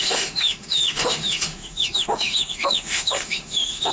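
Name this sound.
chicks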